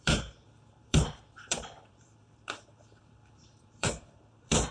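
A ball of dough slapped down hard onto a kitchen countertop while being kneaded: six sharp slaps at uneven intervals, three of them loud.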